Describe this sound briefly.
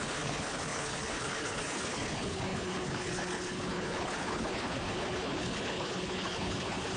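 Paramotor trike's Rotax 462 two-stroke twin engine and propeller running in flight, over a steady rush of wind.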